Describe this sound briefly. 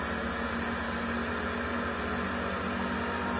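Denford Orac CNC lathe running a facing program on machinable wax, spindle turning and the tool cutting, with a steady mechanical hum.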